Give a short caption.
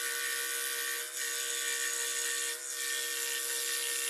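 Electric scroll saw running and cutting a wooden toy wheel, its motor hum steady under the blade's hiss.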